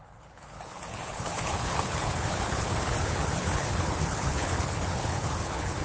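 Mass release of racing pigeons from a transport lorry's crates: the whirring rush of thousands of wingbeats swells up about half a second in and stays loud and dense as the flock takes off.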